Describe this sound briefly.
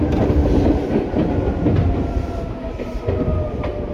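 Seibu 2000 series electric train running, heard from inside the car: the motor and gear whine falls steadily in pitch as the train slows, over a low rumble of wheels and rail-joint clicks.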